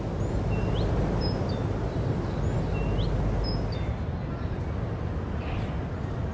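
Steady outdoor background noise with a bird calling faintly: a short rising chirp repeated about every two seconds, with a few higher chirps between.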